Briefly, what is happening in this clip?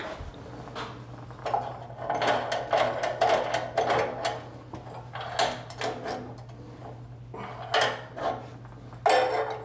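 Irregular metal clinks, knocks and rattles as a steel file is handled and clamped into the vise of an abrasive chop saw, with the saw not running.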